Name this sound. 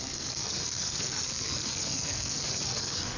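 griddle sizzle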